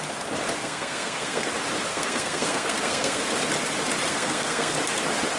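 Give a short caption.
Steady rain falling, a dense even hiss with sharp individual drop ticks.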